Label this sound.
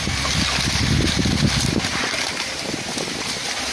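boat engine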